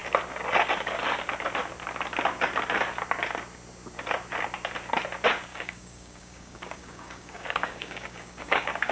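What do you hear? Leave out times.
A child tearing and crinkling gift-wrapping paper off a present, in bursts of rustling and ripping.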